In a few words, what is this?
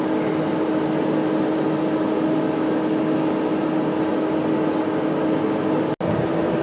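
electric locomotive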